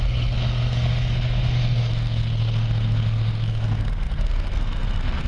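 Ford 460 big-block V8 exhaust through homemade single-chamber mufflers, a loud steady low drone heard from the cab while driving through an underpass. The drone drops away about three and a half seconds in.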